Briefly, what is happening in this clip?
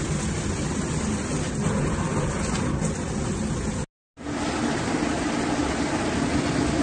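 Handheld shower head spraying water onto a tiled wall, a steady hiss of spray, in several separate takes with abrupt cuts between them.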